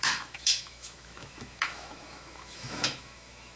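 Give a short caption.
Scattered light clicks, taps and scraping as a hand tool works vinyl decal film into the edges of a motorcycle helmet's plastic shell.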